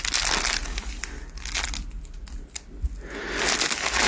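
Plastic wrapping on a packaged bedsheet crinkling faintly as it is handled. There is a quieter stretch around the middle, and the crinkling picks up again near the end.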